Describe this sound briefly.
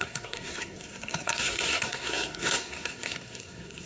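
Paper wrapping crinkling and crumpling in short, irregular bursts as it is peeled off a block of toasted, air-fried cornstarch.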